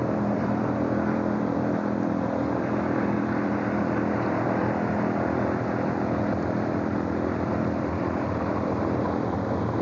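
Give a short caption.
V8 stock car engines running at speed around the oval, heard as a steady, even drone that neither swells nor fades.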